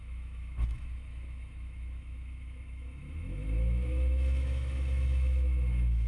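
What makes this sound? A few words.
car exhaust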